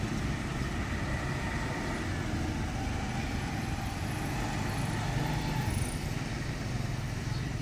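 Light road traffic: motor scooters passing with a steady low rumble.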